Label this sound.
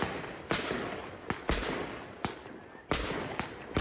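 fireworks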